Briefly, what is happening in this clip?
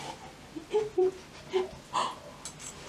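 Eating sounds from creamy pasta.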